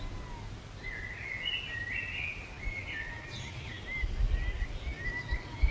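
Woodland ambience: a songbird sings a run of quick chirping, warbling notes over a low rumble, which grows louder near the end with a couple of bumps.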